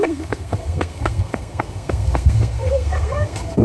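Footsteps crunching on a dry dirt path strewn with dead corn leaves, a quick, even run of steps about four a second. Near the end the sound cuts abruptly to loud wind noise on the microphone.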